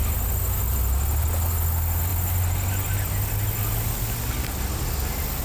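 Low rumble of wind buffeting the microphone, swelling for a few seconds, over a faint steady high-pitched hum of outdoor ambience.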